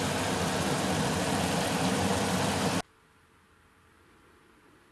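Steady rushing noise of the cooking stove and a pan of tomato sauce simmering on it. It stops abruptly about three seconds in, leaving faint room tone.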